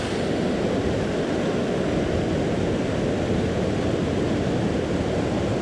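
Small waterfalls and white-water cascades pouring into a rock pool: a steady rushing of water.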